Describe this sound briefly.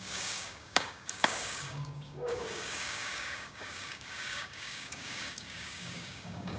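Concrete finishing tools scraping and rubbing over a freshly poured slab.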